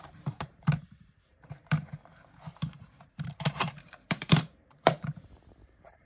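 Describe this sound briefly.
Plastic clicks and knocks from handling a Sanyo M-GR62 portable cassette player, its hinged cassette door being opened. The clicks come one at a time, spread irregularly.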